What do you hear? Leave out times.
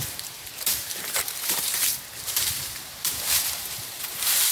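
Small hand digging tool striking into soil and dry leaf litter, with scraping and rustling of leaves between a few sharp, irregular strikes. It is digging out a metal-detector target that may be only a nail.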